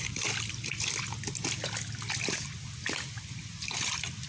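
Irregular splashes and sloshing of shallow stream water stirred by someone wading and reaching into it.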